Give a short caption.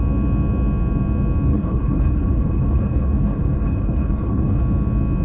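Cabin noise of an Airbus A320 in its climb-out: a steady low rumble from the engines and airflow, with several steady high whining tones on top.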